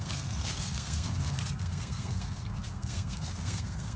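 Footsteps rustling through dry fallen leaves, a string of short crunches over a steady low rumble.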